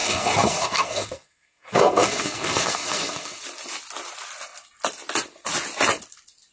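Cardboard box and its packing rustling and crinkling as it is unpacked by hand, with a few sharp handling clicks and knocks. The sound cuts out completely for a moment about a second in and again near the end.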